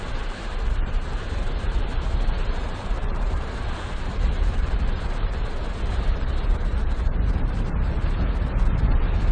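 Wind buffeting the microphone in a low, fluttering rumble, with the passing river cruise ship and its bow wash underneath.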